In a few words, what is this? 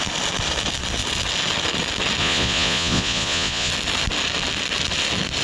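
welding arc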